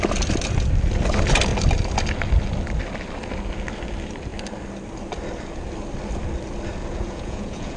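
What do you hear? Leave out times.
Mountain bike rolling over a rocky gravel trail.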